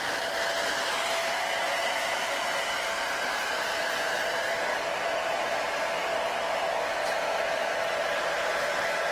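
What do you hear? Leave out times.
Hand-held hair dryer blowing steadily.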